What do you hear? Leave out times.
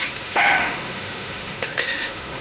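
Metal spatula scraping and knocking against a large wok as fried rice is stir-fried, over a steady sizzle. There are several sharp scrapes.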